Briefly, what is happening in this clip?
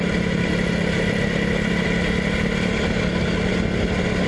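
Quarter midget race car's small single-cylinder engine running steadily while lapping, heard close up from a camera mounted on the car.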